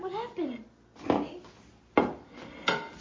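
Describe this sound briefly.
Dishes and cutlery clattering in three sharp knocks, the last one ringing briefly.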